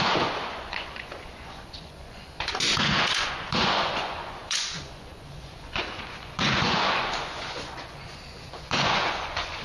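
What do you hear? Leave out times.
Rifle shots on a shooting range, a dozen or more at irregular intervals, some in quick pairs, each with a short echoing tail.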